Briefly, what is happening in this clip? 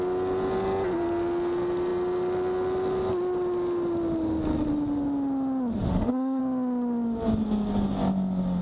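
Sport motorcycle engine at racing pace, with wind rush.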